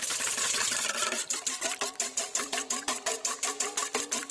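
Wire whisk beating a raw egg in a stainless steel bowl: fast, loud scraping and clinking of the wires against the metal, settling into an even rhythm of several strokes a second about a second in.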